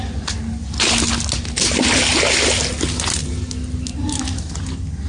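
Wet cast net rustling and crinkling as a large fish is handled in it, with a few sharp slaps and knocks in the middle, the loudest about two seconds in.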